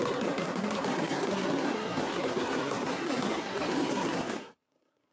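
Fireworks going off in a dense, rapid crackling barrage that cuts off suddenly near the end.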